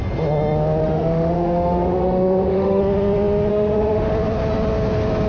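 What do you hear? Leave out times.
Kawasaki Versys 1000's inline-four engine, heard on board at speed under a steady rush of wind. The engine note climbs slowly in each gear and drops or jumps at several gear changes through the stretch.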